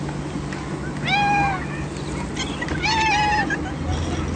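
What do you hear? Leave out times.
Domestic cats meowing for food.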